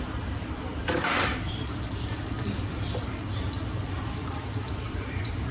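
Kitchen work sounds: one sharp clack about a second in, over a steady low hum, with a few faint small knocks after it.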